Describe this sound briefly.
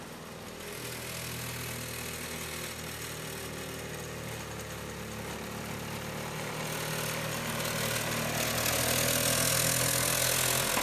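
Engine of a 1952 Shay Rotoscythe 16-inch Windsor self-drive rotary mower running steadily while mowing grass.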